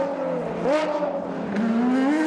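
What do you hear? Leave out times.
Ferrari XX-programme race cars' V12 engines driven hard around a tight circuit, the revs repeatedly climbing and falling as they shift through the gears. A few sharp cracks come between the rising runs.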